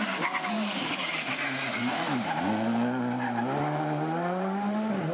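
Rally car engine under hard driving: the revs drop sharply about two and a half seconds in, then climb again in steps through gear changes.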